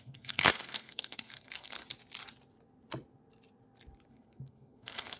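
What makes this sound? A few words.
card pack wrapper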